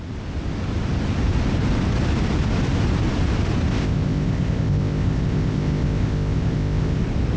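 Waterfall: a steady rush of falling water, heaviest in the low end, swelling in over the first second or so.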